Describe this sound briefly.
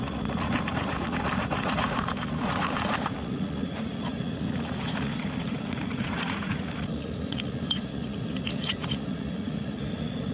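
Coleman propane camp stove burner running with a steady low rush under a pot of heating water.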